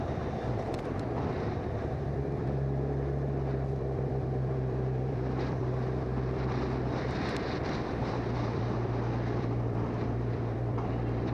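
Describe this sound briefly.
Kawasaki Ninja 1000's inline-four engine running on the move, heard from a helmet-mounted camera over a rush of noise.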